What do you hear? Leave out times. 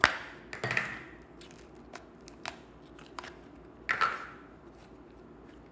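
Slime being pressed and squished by hand, giving irregular sticky squelches and small clicking pops.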